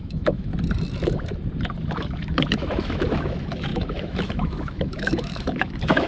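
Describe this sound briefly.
Water slapping and splashing against the hull of a jetski drifting at sea, with wind buffeting the microphone and many short knocks scattered throughout.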